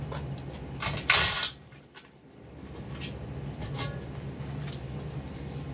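Aluminium storm bar being lifted off its window brackets: light knocks and one loud, short metallic clatter about one and a half seconds in, over a steady low hum.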